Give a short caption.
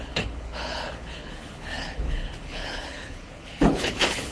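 A woman in labour breathing hard and gasping through a contraction, in short breathy puffs.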